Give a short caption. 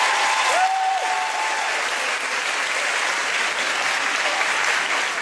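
Audience applauding and cheering.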